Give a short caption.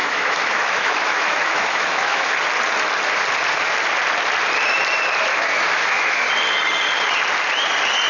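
Concert audience applauding steadily and without a break.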